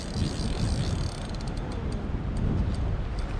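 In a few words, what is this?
fishing reel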